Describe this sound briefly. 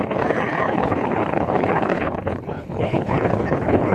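Wind buffeting the microphone and sea waves washing and breaking over rocks, a steady rushing noise, with indistinct voices over it at times.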